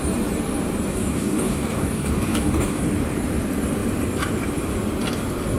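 Bordeaux TBM tram, an Alstom Citadis, rolling past with a steady low rumble and hum of steel wheels on rail. A few light clicks come about halfway through and again near the end.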